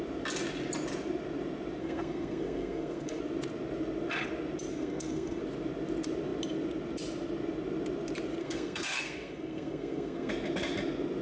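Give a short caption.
Scattered metallic clinks and knocks as a magnetic-base TIG torch holder and a TIG torch are handled against a steel welding table, over a steady low hum.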